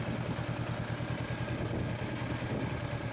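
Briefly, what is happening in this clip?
Honda CB500X's parallel-twin engine running steadily.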